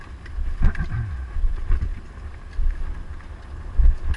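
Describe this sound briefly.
Wind buffeting the microphone over the low rumble of a dog-drawn rig rolling along a forest track behind two huskies, with scattered sharp knocks and rattles as it jolts over the ground.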